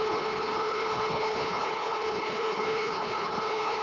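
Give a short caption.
CNC router spindle running steadily with a high whine while its pointed engraving bit carves lines and lettering into a board.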